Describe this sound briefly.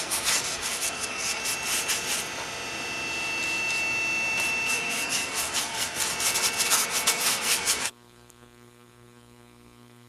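Paintbrush scrubbing paint over the wood-burned scales of a carved wooden snake in rapid back-and-forth strokes.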